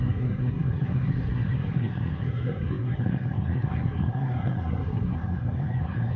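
Steady low engine drone from a two-masted wooden mini cruise ship manoeuvring slowly, with a faint thin whine above the rumble.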